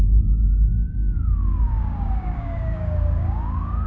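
Police siren wailing in a slow rise and fall, climbing again near the end, over a low steady rumble.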